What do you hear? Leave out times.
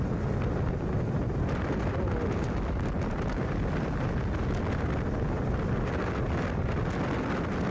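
Motorcycle ridden at speed on a road: heavy wind buffeting on the microphone over the engine and tyre noise.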